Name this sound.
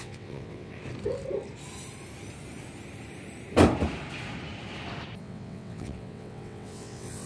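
bang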